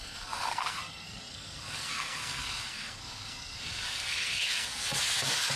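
Steel hand trowel scraping and smoothing the top of a wet sand-and-Portland-cement mowstrip curb, a rasping hiss that grows louder toward the end, with a few light knocks near the end. The surface has been wetted with a little water to get a smooth finish.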